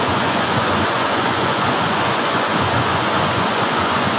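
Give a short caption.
Whitewater cascading over boulders in a small stream waterfall: a steady, loud rush of water.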